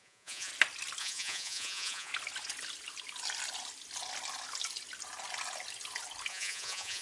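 Kitchen tap water running and splashing onto chunks of bonito in a plastic colander as a hand turns them in the stream. It starts about half a second in, with a sharp knock just after it begins.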